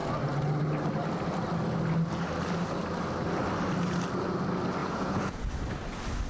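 Boat under way at sea: a steady low engine hum under rushing water, with wind buffeting the microphone. Near the end the hum fades and the wind rumble takes over.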